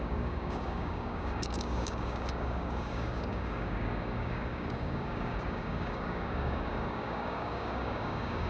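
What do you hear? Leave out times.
A compound bow shot and the arrow striking a bag target.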